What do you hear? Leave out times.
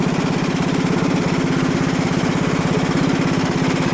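Simplicity 4208 lawn tractor's engine running steadily.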